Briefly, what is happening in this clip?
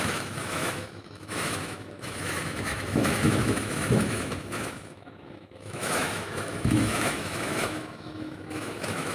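Thin white plastic bag crinkling and rustling as a hand rummages through lumps of charcoal inside it, the lumps shifting and scraping together. It comes in stretches with a couple of short lulls.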